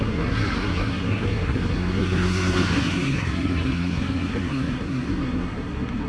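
Motorcycle engine running steadily while cruising, with wind and road noise. The hiss swells slightly about two and a half seconds in.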